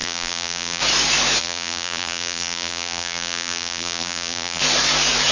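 Steady hiss with a faint low electrical hum beneath it: the background noise of a live wildlife webcam's audio feed, with no distinct events.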